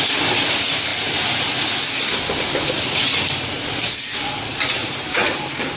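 A Hyundai Venue SUV's engine running low and steady as the car creeps slowly along, with a few scattered clicks and short rustles over it.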